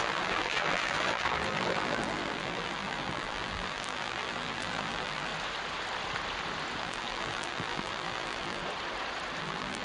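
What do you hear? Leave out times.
Small mountain brook babbling over rocks.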